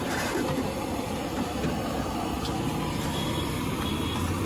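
A steady low rumble with a few light clinks and scrapes of a metal spatula and knife on an iron griddle, about half a second and two seconds in.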